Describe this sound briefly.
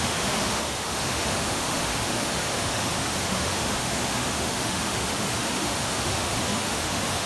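Waterfall pouring into a pool.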